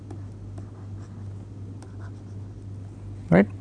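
Stylus scratching and tapping lightly on a pen tablet while handwriting, a scatter of faint ticks over a steady low hum.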